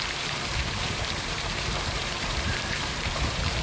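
Steady hiss of water splashing, from a floating pond skimmer converted to a fountain as its jet sprays up from the pond surface.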